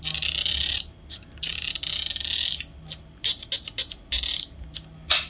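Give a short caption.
Telescopic extension tube of a Bosch GL-30 vacuum cleaner being slid in and out: two long, dry scraping strokes of tube sliding over tube.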